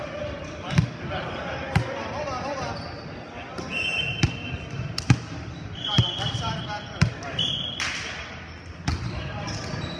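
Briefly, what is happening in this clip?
Volleyball rally on an indoor hardwood court: sharp slaps of hands and arms on the ball.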